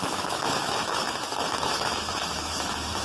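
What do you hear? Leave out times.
Fireworks on a tall scaffold tower spraying sparks, with a dense, fast crackle of many small pops.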